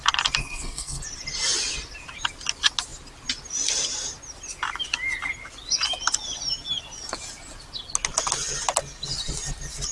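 Small clicks and taps of hands handling the plastic housing and a small screw of a Stihl MSA 120 C battery chainsaw as it is reassembled, with a quick run of clicks about eight and a half seconds in. Birds chirp faintly throughout.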